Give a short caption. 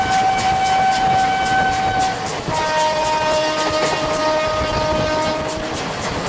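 Two trains running side by side at speed, their wheels clattering rhythmically over the rail joints.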